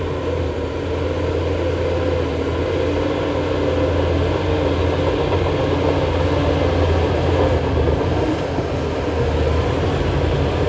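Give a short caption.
Heavy diesel engine of earthmoving machinery running steadily under load, slowly getting louder.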